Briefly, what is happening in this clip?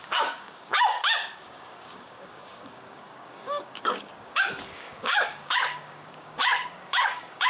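Cardigan Welsh Corgi puppies barking and yapping during play fighting.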